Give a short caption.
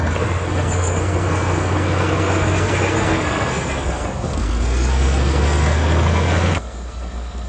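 LiuGong crawler bulldozer's diesel engine working hard as the dozer pushes a pile of dirt, a loud, deep steady drone.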